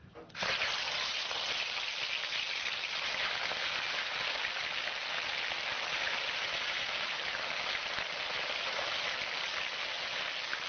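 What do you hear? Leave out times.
Turmeric-coated catla fish pieces frying in hot oil in an iron kadai, a loud, steady sizzle.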